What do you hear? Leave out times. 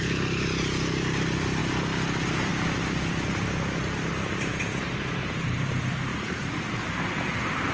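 Outdoor ambience of steady motor traffic.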